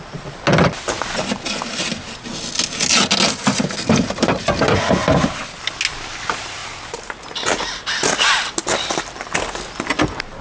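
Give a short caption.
A run of clicks, knocks and rattles from gear being handled on a pickup truck.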